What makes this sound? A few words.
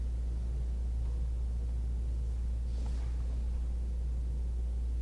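hum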